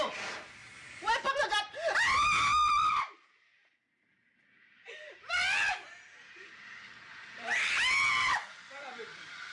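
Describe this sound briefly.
Loud, excited screaming and shrieking from a man and a woman, in several long shouts and many short cries, as blue smoke pours from hand-held gender-reveal smoke cannons.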